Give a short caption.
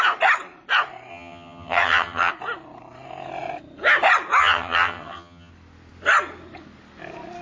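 Several dogs barking over and over in quick short barks, with only brief pauses.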